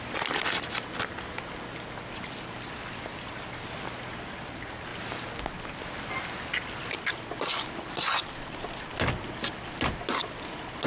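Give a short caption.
A series of sharp clicks and knocks.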